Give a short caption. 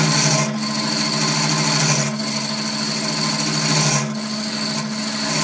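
Wood lathe running with a steady motor hum while a hand-held turning tool cuts into a spinning segmented wooden vessel, making a continuous rasping scrape as shavings come off.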